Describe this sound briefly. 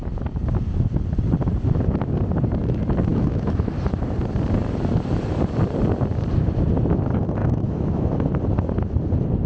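Wind buffeting the microphone over the steady rush of a cruise ship's churning wake below.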